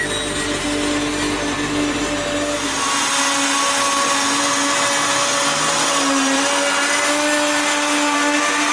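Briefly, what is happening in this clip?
CNC router spindle whining steadily as its bit mills concentric grooves into an end grain wooden cutting board, with a hiss from the cut.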